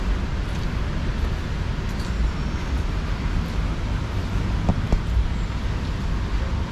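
Outdoor street ambience: steady traffic noise with a deep rumble underneath and a few faint ticks.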